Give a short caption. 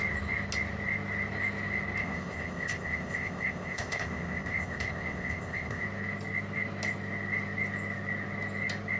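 A steady, evenly pulsing high chirp like an insect's, over a low steady hum. Sparse faint clicks come from a Lishi LW4 pick-decoder working the pins of a Lockwood pin-tumbler lock.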